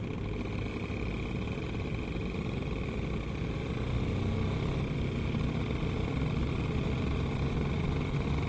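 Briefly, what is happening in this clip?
Two-stroke TaG racing kart engine, heard from the driver's seat, running at low, steady revs while following another kart.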